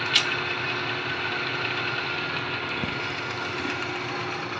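A steady faint mechanical hum with a hiss, and a light click about half a second in.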